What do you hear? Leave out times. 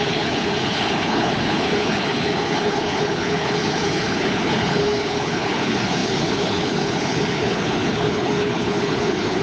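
Boeing 737-500's CFM56 turbofan engines running at taxi power: a steady jet rush with a constant whine.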